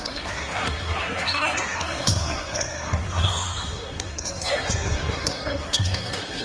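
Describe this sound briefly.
A basketball bouncing on a hardwood gym floor with irregular thumps, mixed with short, high sneaker squeaks from players cutting on the court, all echoing in a large gym.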